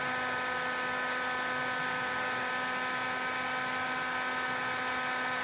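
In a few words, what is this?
heat gun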